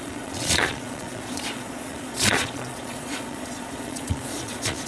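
Kitchen knife cutting a pineapple into chunks, the blade knocking down onto a plastic cutting board: two separate chops a couple of seconds apart, then a few quicker, lighter ones near the end, over a steady low hum.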